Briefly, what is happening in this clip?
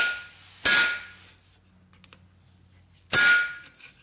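Hand hammer striking a hot chisel that is splitting a glowing 3/8-inch round steel rod on a cut plate.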